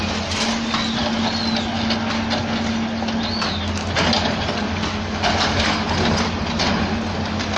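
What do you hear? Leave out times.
A hydraulic excavator's diesel engine runs steadily as it tears down sheet-metal market stalls, with repeated clanks and crashes of metal sheeting and debris.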